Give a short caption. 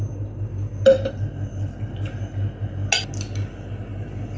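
A knife clicking and scraping against a glass bowl as set agar jelly is cut into pieces, over a loud steady low hum.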